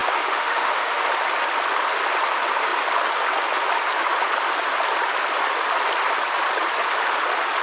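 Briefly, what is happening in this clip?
Small stream running and splashing over rocks in a little cascade: a steady, unchanging rush of water.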